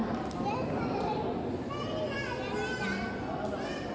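Young children shouting and squealing at play, with high voices rising and falling, loudest in the second half, over steady background noise of a large indoor hall.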